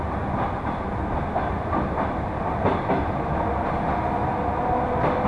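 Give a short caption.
Electric suburban train (elektrichka) heard from inside a carriage while running along the line: a steady wheel-and-rail rumble with occasional clacks and a faint whine that rises slowly in pitch. The whole sound grows gradually louder.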